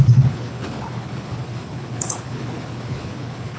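A few faint clicks from a computer keyboard as a search is typed in, with one short sharp click a little past one and a half seconds in, over quiet room tone.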